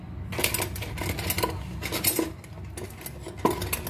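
Metal spoon stirring dry detergent powder and turmeric in a stainless steel tumbler: rapid, repeated scraping and clinking of metal on metal, starting about half a second in.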